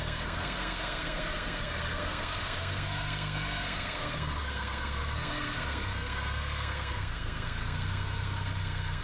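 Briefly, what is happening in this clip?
Suzuki Carry mini truck's small three-cylinder engine running at low speed while being maneuvered, its revs going up and down, with a whine that rises and falls.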